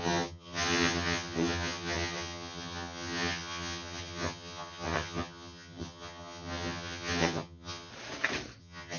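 Rustling and crinkling handling noise close to the microphone, with many small clicks and knocks, easing off near the end.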